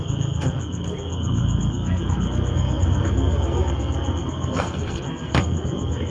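Insects chirping in a steady, rapid pulse over a low hum, with a few faint clicks about a second in and near the end.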